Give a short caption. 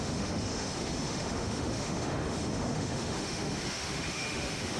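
Aircraft carrier flight-deck noise.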